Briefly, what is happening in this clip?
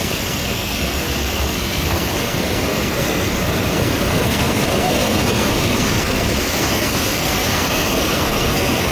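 Steady rushing and splashing of floodwater as cars and a motorcycle drive through a flooded street, mixed with traffic noise.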